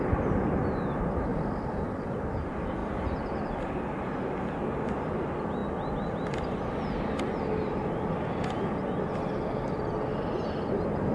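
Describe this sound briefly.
Jet engines of an Airbus A320neo with CFM LEAP-1A engines, heard from afar through approach, touchdown and rollout: a steady rushing noise with a faint low hum, slowly fading.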